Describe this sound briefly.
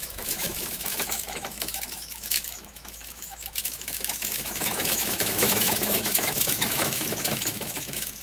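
Hard plastic wheels of a Little Tikes Cozy Coupe ride-on toy car rattling and clicking over brick paving as it is pushed along, a steady rapid clatter.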